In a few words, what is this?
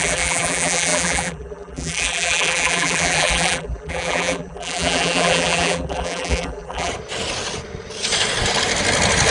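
wood scraping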